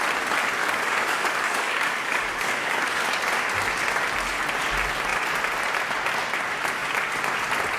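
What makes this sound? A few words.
applause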